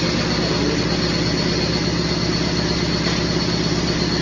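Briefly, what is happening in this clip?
Band knife sliding cutting machine running with no material in it.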